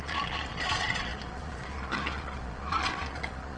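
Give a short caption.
A few short bursts of light clicking and rattling, over a steady low electrical hum.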